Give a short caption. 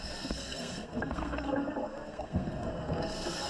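Scuba diver breathing underwater through a regulator.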